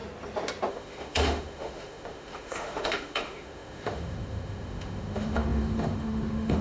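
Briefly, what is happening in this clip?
Scattered metal clicks and light scrapes from a Hitachi air suspension compressor's piston and barrel being worked together by hand, as the piston and its top ring are eased into the new cylinder barrel.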